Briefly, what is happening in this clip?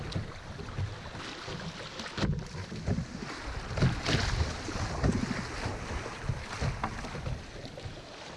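Kayak moving through shallow riffles: water rushing and splashing around the hull.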